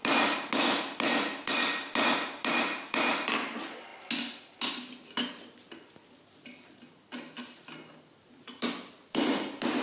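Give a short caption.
Hand hammer striking hot steel held in tongs on an anvil, bending the piece.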